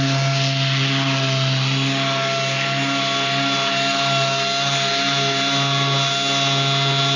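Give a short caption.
Mirka orbital sander running continuously against the edge of a gloss-faced plywood cupboard door, putting a small 45-degree bevel on it so the T-trim can be knocked on without chipping the coating. A steady motor hum with sanding hiss.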